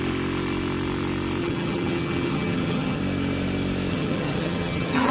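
Motorcycle engine running steadily while riding at speed, with wind and road noise over it; the engine note drops slightly about two and a half seconds in.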